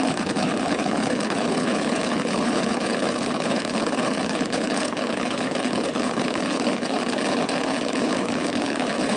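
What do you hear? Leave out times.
Sustained barrage of fireworks: many rapid bangs and crackles running together into a steady, loud rumble.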